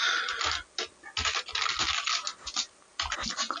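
Typing on a computer keyboard: keys clicking in quick, irregular runs, with a brief pause about three seconds in.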